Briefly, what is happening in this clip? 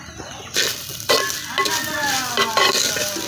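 Wooden spatula stirring and scraping crumbled steamed raw banana and grated coconut around a clay pot.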